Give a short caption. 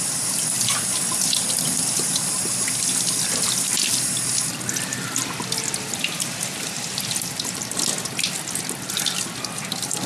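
Kitchen tap running into a stainless steel sink while a squid is rinsed and rubbed clean by hand under the stream, with splashing, dripping and many small clicks and knocks. A steady low hum sits underneath.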